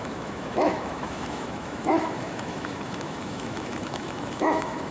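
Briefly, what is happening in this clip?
Small coins plopping into a pond one after another.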